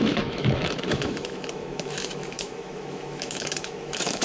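Clear plastic packaging bags crinkling in irregular crackles as hands handle a bagged cable, busier near the end.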